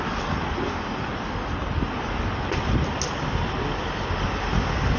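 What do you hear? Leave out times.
City street ambience: steady road traffic from passing cars with low rumble, broken by a few short sharp clicks.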